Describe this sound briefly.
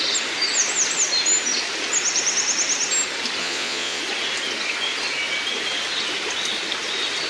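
Steady rush of flowing river water.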